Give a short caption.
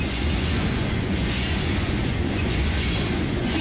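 Freight cars rolling past close by: steel wheels on the rails making a steady, loud rumble with repeated irregular clicks.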